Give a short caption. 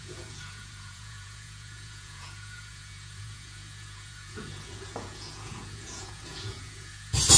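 Dishes and utensils clattering as they are handled on a kitchen counter.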